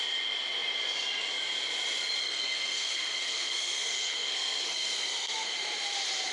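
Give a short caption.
JR West 227 series electric multiple unit pulling into a station and slowing, with a rolling hiss of wheels on rail. Its traction motor and inverter whine falls steadily in pitch as it brakes, over a steady high whine.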